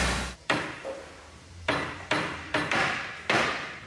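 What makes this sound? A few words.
torch and hammer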